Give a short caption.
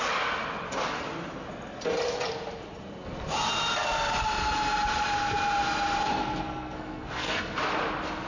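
Curved sheet-metal aircraft skin panels handled and set down on a steel workbench: a series of knocks and clattering rubs.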